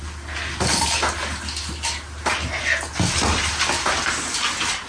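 Scattered soft knocks and scuffs of a girl dancing in slide sandals on a tiled floor, getting up from a kneel, over a low steady room hum.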